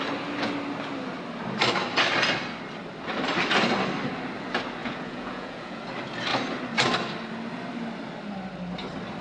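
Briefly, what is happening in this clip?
Tracked JCB excavator's diesel engine running, its pitch rising and falling under hydraulic load.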